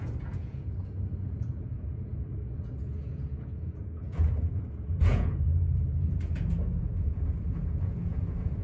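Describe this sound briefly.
Westinghouse traction elevator: a low rumble as the doors shut.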